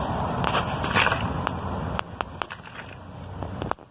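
Hands pressing and crumbling loose soil around a seedling in a small plastic bucket, a soft rustle, with about five short sharp clicks in the second half.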